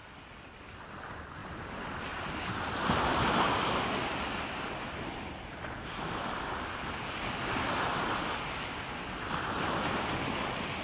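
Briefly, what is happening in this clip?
Sea surf washing and breaking, rising and falling in slow surges.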